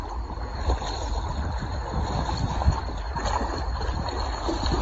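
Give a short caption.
Wind rumbling on the microphone over the wash and lapping of small waves on open sea.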